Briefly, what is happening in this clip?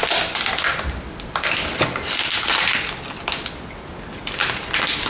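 Plastic wrapper of a packaged gingerbread cake crinkling and crackling as it is torn open by hand.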